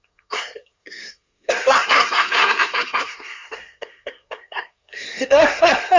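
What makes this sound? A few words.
laughter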